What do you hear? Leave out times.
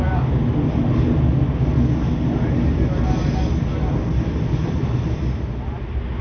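Steady running noise of a passenger express train at speed, heard from inside a coach at its doorway: a continuous low rumble of wheels on the rails.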